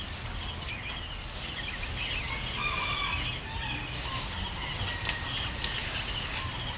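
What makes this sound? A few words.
birds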